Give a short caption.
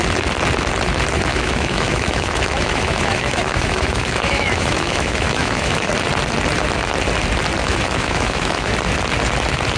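Steady rain with a dense patter of individual drops hitting close by, over a steady low rumble.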